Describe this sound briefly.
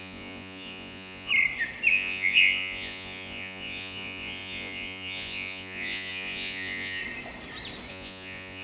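Birds calling outdoors.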